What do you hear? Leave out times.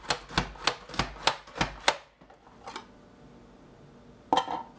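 Pampered Chef plunger slicer pumped rapidly, slicing lemons.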